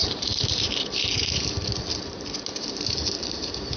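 Crushed shell of a boiled egg crackling and rustling as it is peeled off by hand, with small irregular clicks of shell fragments breaking away.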